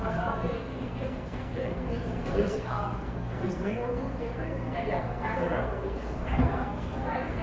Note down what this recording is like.
Recorded in Cafe Doris with a Zoom H4n recorder.